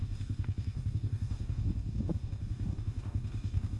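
A small engine running steadily at low revs, with an even pulse of about eight beats a second.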